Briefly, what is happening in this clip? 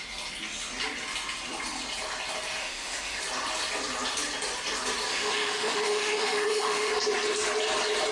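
Cinnamon tea poured in a steady stream from a stainless steel pitcher into a plastic blender jar, splashing onto the ingredients inside. The pouring grows louder as the jar fills.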